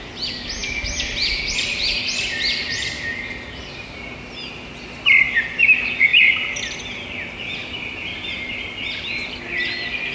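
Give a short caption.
A songbird singing.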